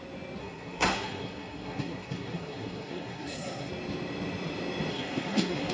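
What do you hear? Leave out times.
Electric multiple unit (Okayama depot set B14) pulling along the platform.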